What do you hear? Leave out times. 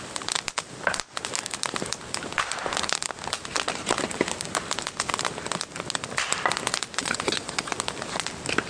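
Open wood campfire crackling and popping.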